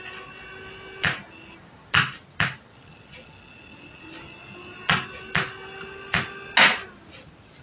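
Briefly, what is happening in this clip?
Sharp clicks and snaps, about a dozen at uneven intervals, as a capacitor's leads are touched to the output of a home-built, microcontroller-controlled switch-mode power supply. Between them a faint whine from the supply comes and goes, rising a little in pitch each time.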